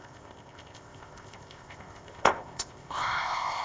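Two sharp knocks as the small metal soju cup is set down on the wooden table, then a loud slurp of gamjatang broth from a wooden spoon lasting under a second, over the low steady simmer of the pot on its burner.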